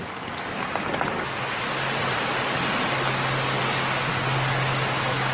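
Steady rushing wind noise across the microphone, slowly growing louder, with a low steady hum in the second half.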